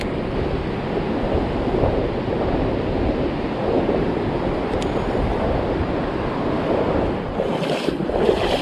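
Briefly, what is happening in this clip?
Mountain stream water rushing steadily.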